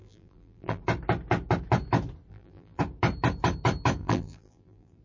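Wooden mallet tapping a chisel as it pares out a router-cut bowtie pocket back to the layout line: two quick runs of about eight light taps each, a short pause between them.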